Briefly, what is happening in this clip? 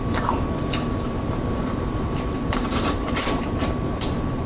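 Close-miked eating of snow crab legs: scattered wet clicks, lip smacks and slurps as the meat is sucked and pulled from the shells, with chewing.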